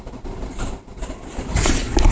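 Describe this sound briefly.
Raccoon feeding from a food bowl.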